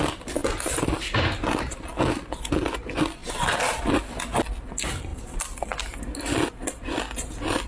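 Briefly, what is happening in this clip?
Dry buckwheat ice being bitten and chewed close to the microphone: dense, crisp crunching from powdery frost and a refrozen ice block.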